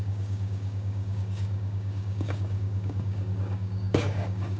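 A steady low hum, with a few light knocks and one sharp clank about four seconds in as a metal pan topped with a ceramic plate is flipped over and set down on a wooden board.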